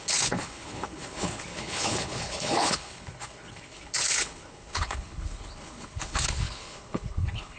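Camera shutters firing in short rapid bursts, several times, with a low rumble in the second half.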